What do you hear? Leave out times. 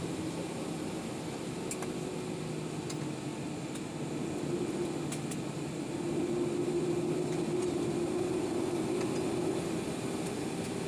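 Cabin noise inside a Boeing 737-800 taxiing at low speed.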